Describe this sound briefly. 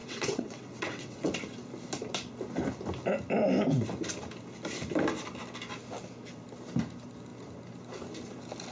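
Kittens playing on a wooden floor: an irregular patter of small paws with scattered thumps and knocks as they dash, pounce and bump into things, over a faint steady low hum.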